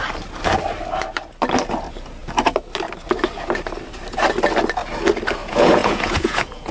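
Hands unscrewing a plastic riser pipe from an old sump pump's threaded discharge port, making irregular clicks, knocks, scraping and rustling as the fittings are worked loose.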